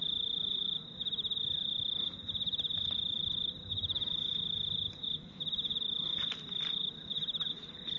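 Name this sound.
cricket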